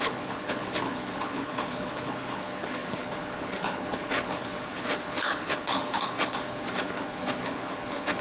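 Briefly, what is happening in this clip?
A screwdriver backing out the small screws that hold the thermostat to an oil heater's plastic front panel: faint, scattered clicks and taps.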